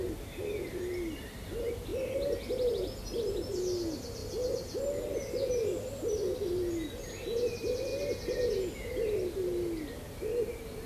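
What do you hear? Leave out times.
Dawn chorus: many songbirds singing faintly and high-pitched throughout.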